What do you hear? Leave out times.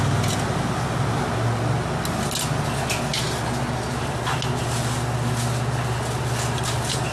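Steady low hum of bench equipment, with a few sharp small clicks as the opened smartphone is handled and crocodile-clip power leads are attached to it.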